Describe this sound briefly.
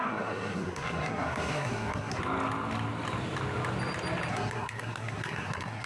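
Ferrari sports-car engines running at low speed as the cars crawl past one after another, a steady low rumble.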